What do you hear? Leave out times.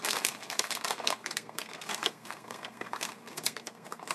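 Crinkly plastic anti-static bag being handled and unwrapped from around a graphics card.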